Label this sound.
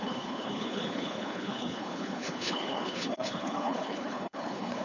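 ambient noise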